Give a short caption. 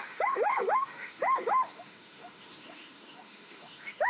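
Plains zebra barking call.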